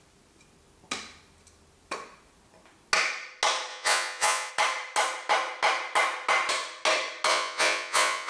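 A headset cup being knocked into a bike frame's head tube with a block of wood. Two single knocks come first, then a steady run of about eighteen blows, roughly two and a half a second, each leaving the frame ringing briefly; the blows stop just before the end.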